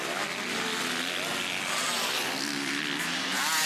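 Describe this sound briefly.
Several motocross dirt bikes racing on a dirt track, their engines revving up and falling back again and again as riders accelerate out of corners and over jumps.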